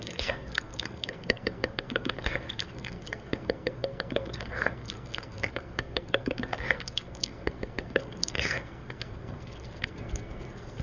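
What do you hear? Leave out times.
Close-up ASMR mouth sounds: wet smacking and mock chewing and biting into the microphone, a quick, irregular run of clicks.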